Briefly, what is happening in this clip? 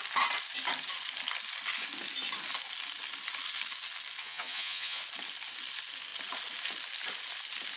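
Vegetables (cabbage, bean sprouts, mustard greens) sizzling in hot oil in a wok while a metal spatula scrapes and stirs them.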